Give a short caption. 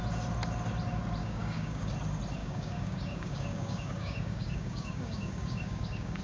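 Outdoor ambience.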